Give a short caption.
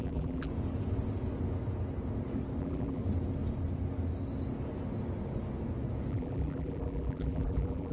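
Engine and road noise heard from inside a moving vehicle's cabin: a steady low drone with a constant engine hum.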